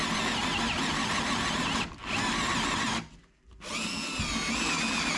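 Cordless drill boring a hinge-cup hole with a Forstner bit through a Kreg concealed hinge jig into a wooden cabinet door frame. The motor runs steadily under load, stops about two and a half seconds in, then starts again with a rising whine and runs on.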